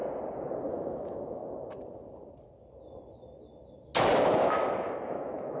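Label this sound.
rifle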